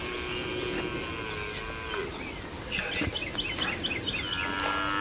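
Birds calling over a field, with a quick run of short high chirps about two and a half seconds in, over a few long, low, held tones.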